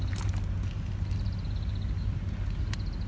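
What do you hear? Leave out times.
Outdoor ambience.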